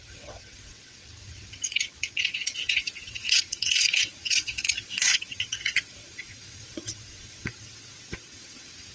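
A small plastic doll and its soft plastic dress handled between the fingers: a flurry of light clicks and rustles as the dress is pushed on over the doll, busiest in the middle, then a few scattered clicks.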